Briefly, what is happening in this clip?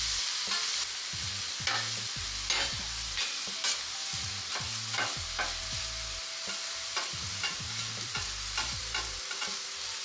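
Cubed beef and chicken sizzling on a steel flat-top griddle, a steady hiss, while a spatula scrapes and clacks against the griddle as the meat is turned.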